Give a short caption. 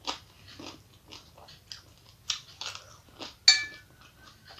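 Close mouth sounds of eating: chewing, with soft crunches and wet clicks from a mouthful of fish curry and rice.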